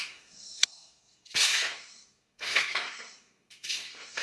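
Metal grill frame being set onto a brick-capped masonry base: a sharp metal clank just under a second in, then three rough knocking and scraping clatters as it is shifted into place.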